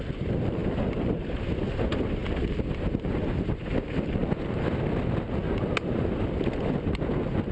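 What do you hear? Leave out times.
Wind buffeting the microphone of a camera on a mountain bike descending a rough, rocky dirt trail. There is a loud, low, dense noise, with scattered sharp knocks and rattles from the tyres and bike going over stones.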